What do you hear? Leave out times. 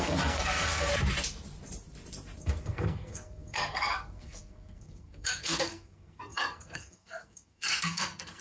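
Dishes being washed at a kitchen sink: the tap runs with clinks and knocks of a steel pot, plate and wooden cutting board.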